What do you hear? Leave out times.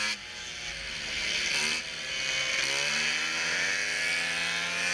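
Racing snowmobile engine at high revs.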